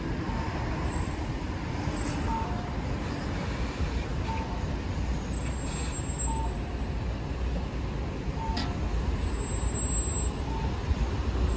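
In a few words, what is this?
bus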